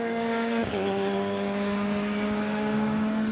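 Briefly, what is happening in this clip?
BRDC British Formula 3 single-seater race car engine at high revs on track.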